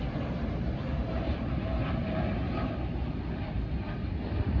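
Twin-engine widebody jet airliner's engines at takeoff power as it climbs out: a steady rumble with a faint whining tone.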